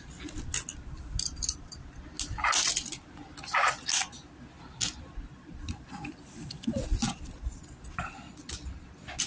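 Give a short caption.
Small plastic LEGO minifigure pieces and their bag being handled: irregular light clicks and clatter with brief rustling.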